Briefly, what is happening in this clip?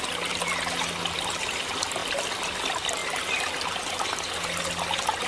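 Steady trickling, running-water noise that holds at one level without a break, with a faint low hum now and then.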